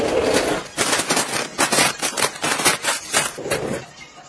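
Plastic snack packets crinkling and rustling in rapid crackles, dying down about four seconds in.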